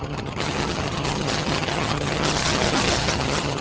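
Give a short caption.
Strong storm wind buffeting the microphone: a loud, continuous low rumble.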